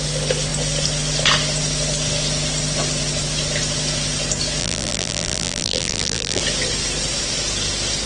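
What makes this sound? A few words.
gargling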